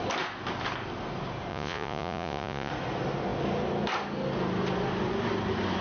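Sharp cracks as a scored acrylic sheet is bent and snapped by hand along the cut line: three in the first two seconds, and the loudest about four seconds in. A steady background hum runs underneath.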